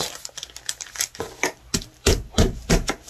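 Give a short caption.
Crinkling and crackling of a clear plastic pack of origami paper being handled while a sheet of coloured paper is pulled out.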